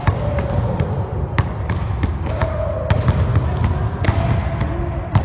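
Two basketballs being dribbled on a hardwood gym floor, a series of sharp, irregularly spaced bounces as the players work crossover, between-the-legs and behind-the-back dribbles.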